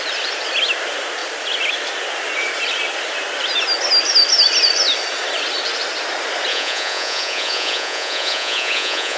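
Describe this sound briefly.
Birds chirping and calling over a steady background hiss.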